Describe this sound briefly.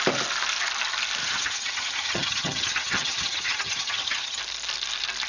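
Chicken karaage deep-frying in a pan of oil.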